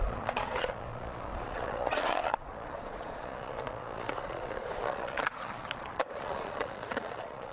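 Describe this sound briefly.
Skateboard wheels rolling on a concrete skatepark.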